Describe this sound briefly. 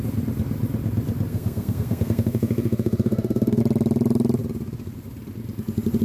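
Yamaha Jupiter MX King 150's single-cylinder four-stroke engine idling with a steady, evenly pulsing beat while the bike waits at a stop.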